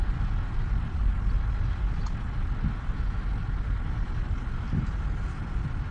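Steady low rumble of tyre and wind noise inside a Toyota's cabin as the car coasts in neutral at about 60 km/h.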